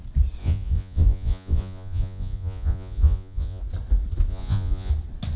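Footsteps of people running across a hard wood-look floor, a quick, uneven series of thuds.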